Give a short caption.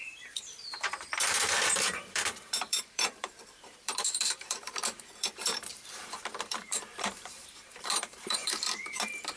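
Metal clinks and knocks as a spanner loosens and tightens the nut of an ER20 collet chuck to change a drill bit.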